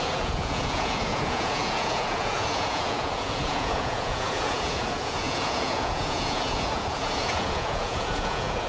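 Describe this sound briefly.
Freight train of container wagons passing at speed.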